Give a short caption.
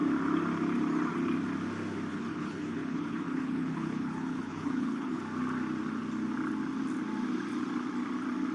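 Steady, loud drone of a large engine, a continuous low hum that neither rises nor falls.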